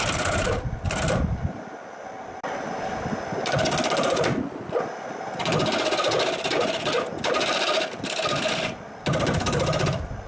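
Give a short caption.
Wood lathe spinning a large wooden cylinder while a hand-held turning tool cuts into it.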